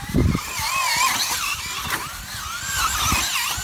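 Traxxas Slash RC truck's motor whining, its pitch rising and falling as it is revved up and down, with tyres skidding on the trampoline mat. A heavy thump about half a second in, with lighter knocks after it.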